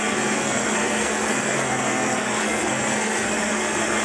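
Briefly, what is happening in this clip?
Sawmill band saw running and ripping lengthwise through a large log on the carriage.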